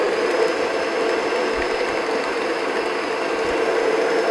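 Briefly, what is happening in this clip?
Stand mixer with a flat beater running at a steady speed, beating an egg into cake batter. A few sharp clicks and knocks come first as the mixer head is lowered.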